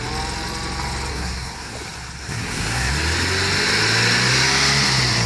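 1983 Toyota pickup engine revving hard while the truck is stuck in mud and trying to drive out. The revs and loudness drop about one and a half seconds in, then climb again and rise and fall.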